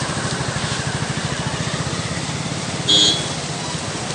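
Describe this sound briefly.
Rushing floodwater from a reservoir in flood: a steady rush of muddy water pouring over a weir and running fast down the swollen river.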